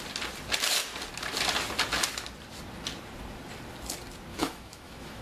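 Packaging being handled and opened to take out a new hat: a run of crinkling and crackling for the first two seconds or so, then a few scattered clicks, the sharpest about four and a half seconds in.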